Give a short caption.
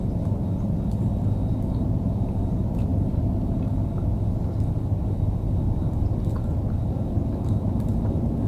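A person chewing a soft pork-patty sandwich on a bun, faint small mouth clicks over a steady low hum.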